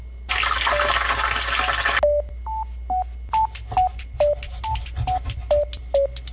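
A burst of hiss, then a run of short pitched beeps jumping among a few different notes, about two or three a second, each starting with a click.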